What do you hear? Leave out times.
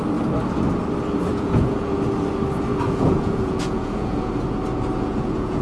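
Tram running along its rails.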